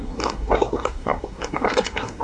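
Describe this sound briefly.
Close-miked chewing of a mouthful of ice cream bar.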